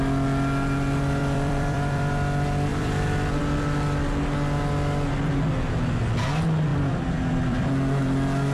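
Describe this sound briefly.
BMW E36 race car engine heard from on board at full throttle.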